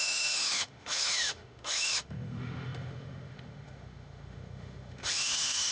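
Cordless drill boring out a stripped bolt hole in an aluminum engine block through a tap guide. The motor whine rises in pitch as it spins up and runs for about a second, comes back in two short bursts, and runs again near the end.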